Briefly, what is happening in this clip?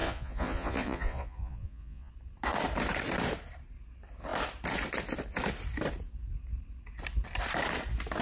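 Plastic DVD cases being pulled out of a woven plastic IKEA bag and handled.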